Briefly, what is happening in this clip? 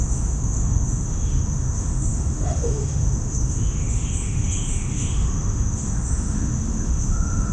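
Creek-side nature ambience: a steady low rush from the flowing creek under a continuous high-pitched insect drone.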